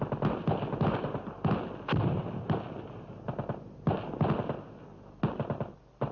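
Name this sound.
machine gun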